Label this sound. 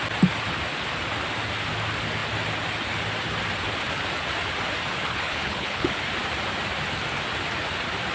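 rain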